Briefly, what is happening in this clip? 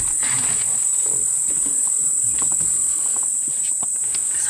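Insects droning: a steady, high-pitched, unbroken hum.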